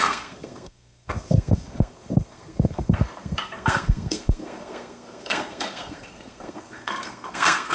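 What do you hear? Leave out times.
Dishes and kitchenware clattering and clinking at a counter as they are handled and set down, in scattered bursts.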